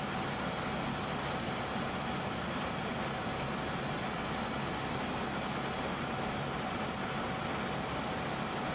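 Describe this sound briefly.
Helicopter in flight heard from inside the cabin: loud, steady engine and rotor noise with a constant high tone running through it.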